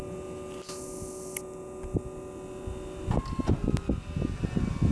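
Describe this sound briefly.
Electric hydraulic pump motor of an ABM Orion 1000 electric personnel lift running with a steady whine as the mast and jib raise the basket.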